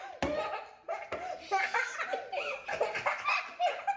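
Two young boys laughing, in short repeated bursts of giggling and belly laughter, after a sharp click about half a second in.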